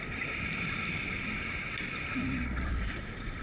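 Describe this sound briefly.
Underwater ambience on a scuba dive: a steady hiss that swells now and then, with scattered clicks and knocks.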